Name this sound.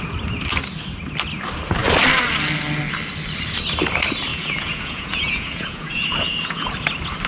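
ambience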